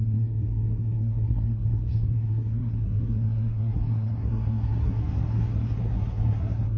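A vehicle engine running steadily at a constant low pitch, with a light rumble.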